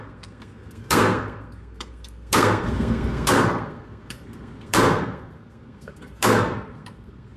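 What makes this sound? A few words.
pistol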